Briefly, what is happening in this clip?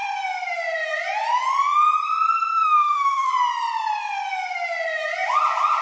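Fire truck siren wailing.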